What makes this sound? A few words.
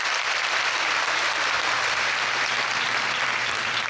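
audience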